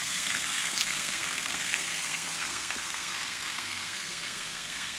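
Oil sizzling and crackling steadily as zucchini stuffed with ground meat deep-fry in a pot. A single sharp click comes near the end.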